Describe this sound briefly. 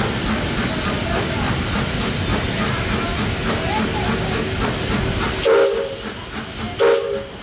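Narrow-gauge steam locomotive running with a steady hiss of steam and exhaust, heard close up from the boiler top.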